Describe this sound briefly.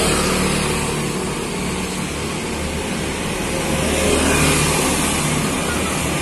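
Street traffic: road vehicles passing one after another, each swelling and fading over a steady background of engine hum and road noise.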